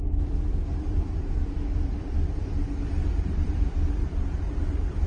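Wind buffeting the microphone on the open deck of a cruise ship under way, a loud, unsteady low rumble over the hiss of the sea and a faint steady hum from the ship.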